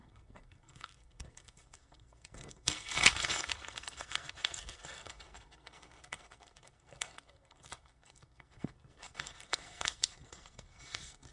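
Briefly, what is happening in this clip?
Masking tape being torn and pressed down and stiff paper handled: a scatter of small rips, rubs and crinkles.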